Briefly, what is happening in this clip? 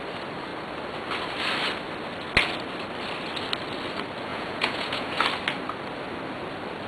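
Peony stems and leaves being handled: faint rustling with scattered short clicks.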